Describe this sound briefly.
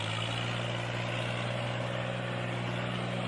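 Tractor engine running steadily.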